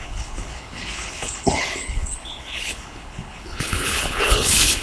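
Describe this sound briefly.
Saddleback pigs grunting: a run of short, irregular grunts, with faint voices in the background.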